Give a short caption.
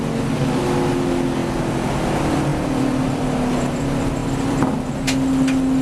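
V8 Supercar's V8 engine heard from inside the cabin, pulling hard under acceleration.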